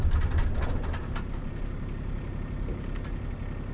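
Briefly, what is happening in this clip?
Piper Tomahawk's Lycoming O-235 engine shutting down.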